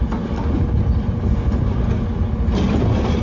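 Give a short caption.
Heil Rapid Rail automated side-loader garbage truck on a CCC chassis running at the curb while its hydraulic arm works a trash cart: a steady engine rumble with a whine that rises and falls repeatedly, and frequent clanks and knocks of the arm and cart.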